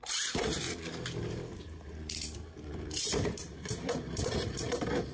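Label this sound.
spinning top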